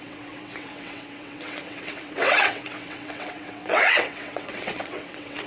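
Zip on a fabric handbag drawn along in two short pulls, each about half a second, about a second and a half apart, followed by a light click near the end.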